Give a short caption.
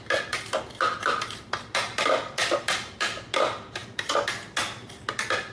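A spoon knocking and scraping against a food processor bowl while scooping out freshly minced garlic.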